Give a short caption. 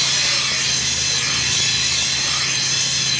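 A curved steel knife blade being sharpened on a spinning abrasive grinding wheel: a steady, harsh grinding hiss of steel on stone over the hum of the machine.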